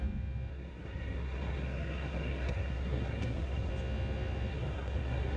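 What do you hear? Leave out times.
Airbus A319 cabin noise in the climb after take-off: steady engine and airflow noise with several constant tones over a deep rumble.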